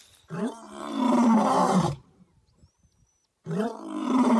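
A lion roaring: two long roars, one starting about half a second in and the second near the end, each sliding up at the start and falling away at the end.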